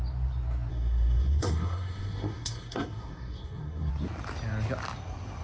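Hand-spun string whirligig toys whirring as they are pulled and let wind back up, with a low hum and three sharp clicks about one and a half to two and a half seconds in.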